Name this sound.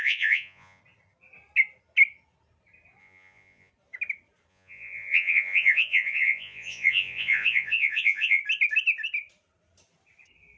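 bulbul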